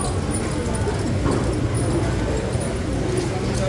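Indoor market ambience: indistinct chatter of shoppers and vendors over a steady low hum, with scattered small clicks and knocks.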